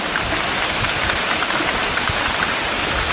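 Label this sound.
rain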